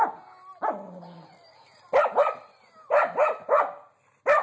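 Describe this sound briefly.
A dog barking and yipping in a string of short bursts.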